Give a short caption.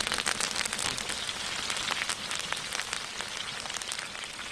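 Hot oil sizzling under a whole black pomfret frying in a large pan, with sharp crackles as fresh curry leaves go into the oil.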